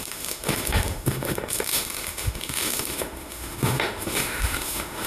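Cardboard box being torn open by hand: packing tape ripping off and the cardboard flaps crinkling, in irregular crackles with sharper rips about a second in, at two seconds and near four seconds.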